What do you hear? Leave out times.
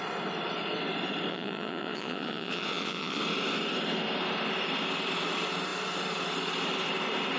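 A vehicle engine running steadily, with a steady whine over it, most likely the tow truck.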